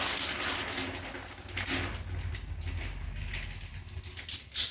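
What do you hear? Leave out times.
Irregular clicks, taps and rattles of electrical wires and small hand tools being handled up close.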